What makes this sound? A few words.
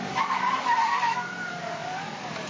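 tire squeal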